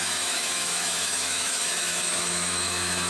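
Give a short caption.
Stone CNC machining center's spindle grinding the edge of a stone countertop slab under water spray: a steady grinding noise over a constant low motor hum, with a thin high whine.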